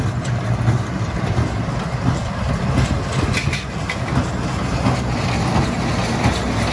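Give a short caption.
John Deere 6330 tractor's diesel engine running steadily under load, with the mechanical clatter of a New Holland 370 small square baler picking up and compressing hay into bales.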